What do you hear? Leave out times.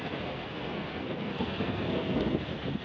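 Wind blowing on the microphone over choppy sea waves washing and splashing close by, a steady rough rush.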